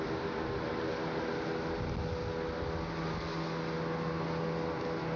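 Tugboat diesel engine droning as the tug and its barge pass close by. A lower steady hum joins in about halfway through, over a steady rushing noise.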